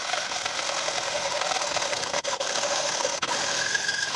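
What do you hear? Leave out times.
Hacksaw cutting through a metal curtain rail: a steady rasp of quick back-and-forth strokes, with only brief pauses.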